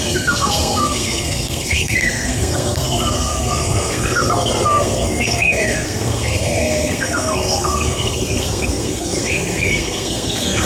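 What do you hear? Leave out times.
Many small birds chirping and calling, short repeated chirps over a faint steady hiss.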